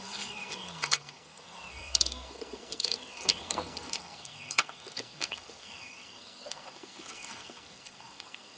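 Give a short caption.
Scattered small clicks and taps of hands handling a laptop's metal display hinge and plastic casing.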